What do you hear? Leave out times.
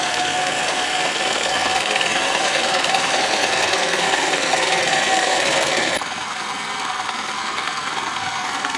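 Small engine of a walk-behind tractor (motoblock) running steadily while it works a potato digger.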